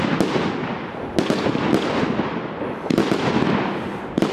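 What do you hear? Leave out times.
Royal Fireworks Sky Palms 25-shot fireworks cake firing shot after shot.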